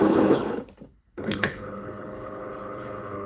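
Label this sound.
coffee grinder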